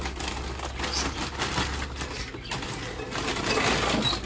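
A plastic Paketaxo snack bag crinkling as the chips are shaken out of it onto a plate, a steady crackle of many small clicks and rustles.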